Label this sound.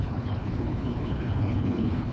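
traffic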